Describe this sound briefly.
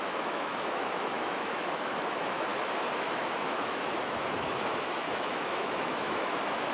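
Low ocean surf washing in over a flat sandy beach: a steady, even wash with no separate wave crashes standing out.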